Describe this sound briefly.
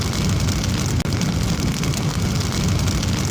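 A few faint clicks and handling sounds.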